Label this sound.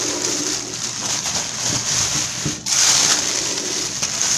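plastic bag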